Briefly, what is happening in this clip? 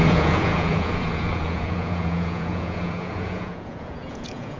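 A road vehicle going by.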